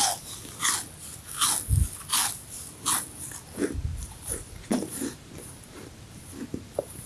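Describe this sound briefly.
Frozen kitchen sponge being bitten and chewed.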